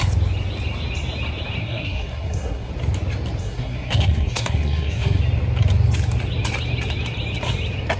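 Outdoor background with a steady low rumble, a high trill that sounds twice, about two seconds each time, near the start and again near the end, and a few light clicks.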